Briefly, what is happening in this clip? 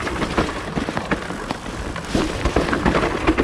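Wind rushing over the camera microphone with the rumble and rattle of a Propain Ekano electric mountain bike riding down a dirt trail, surging and easing with the terrain.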